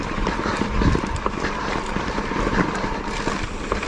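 Electric mountain bike riding over a rough, rocky track: tyres crunching and knocking over loose stones and the bike rattling in a steady run of small irregular clicks, over a low rumble.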